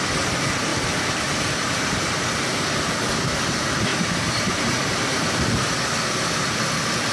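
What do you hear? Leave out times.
Belt-driven automatic lathe running and cutting metal, with cutting oil streaming over the tooling: a steady, loud mechanical noise with no pauses.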